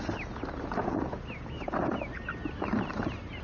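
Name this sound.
poultry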